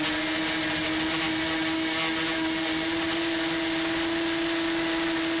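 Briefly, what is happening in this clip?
Multirotor model's electric motors and propellers, heard loud and close from the onboard camera.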